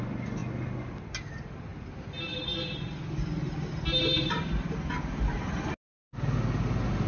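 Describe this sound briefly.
Busy roadside traffic noise.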